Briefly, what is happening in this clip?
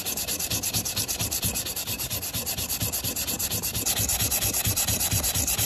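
Abrasive sanding on a motorcycle part being restored.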